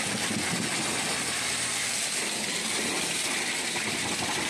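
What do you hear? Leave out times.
High-pressure washer lance spraying a steady jet of water onto a foam-covered car's bodywork and wheel arch, a continuous hiss.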